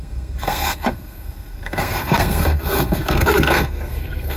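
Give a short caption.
Blister-packed toy car cards and a cardboard box being handled: scraping and rustling in a few short bursts.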